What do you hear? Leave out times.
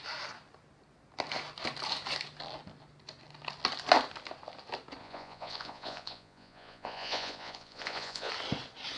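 Clear plastic wrap around a cardboard parcel crinkling and tearing in irregular bursts as it is cut with a knife and pulled by hand, with a few sharp clicks among the rustling.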